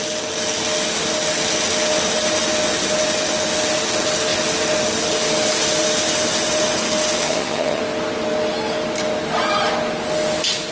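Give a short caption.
Robotic gas-shielded arc welding.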